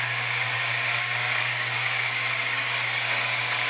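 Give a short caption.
Lathe motor and continuously variable-speed belt drive running steadily, a deep hum under a whirring belt.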